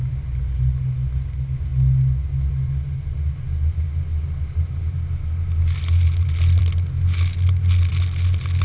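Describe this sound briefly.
Pickup truck on a Sno Trex track system driving through snow: a steady low rumble of engine and tracks with wind buffeting the microphone.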